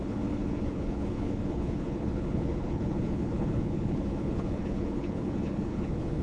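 Semi truck's diesel engine running steadily as the rig rolls slowly, heard from inside the cab: an even low hum with no sudden changes.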